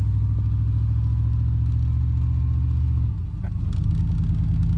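Vehicle engine running with a steady low drone. A little past three seconds in the sound briefly dips and changes pitch, then settles at a new steady note.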